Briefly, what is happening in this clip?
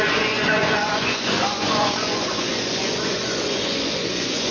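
Solo grasstrack racing motorcycles' single-cylinder engines running hard at race speed around the track, rising and falling as the bikes pass. An indistinct public-address voice is heard over them at times.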